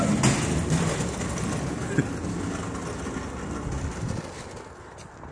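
Hand truck's wheels rolling over a concrete driveway, a steady rumble that fades as it moves away, with a small click about one and a half seconds in.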